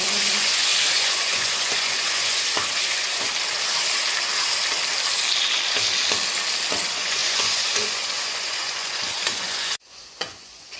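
Tomato paste and ground spices sizzling in hot oil in a non-stick kadai while a spatula stirs and scrapes them around the pan: the masala being fried down. The sizzling cuts off suddenly near the end, leaving a few light clicks.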